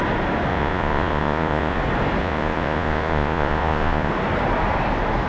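Steady, echoing din of a large indoor water park hall: running and splashing water and many distant voices blended into one even noise.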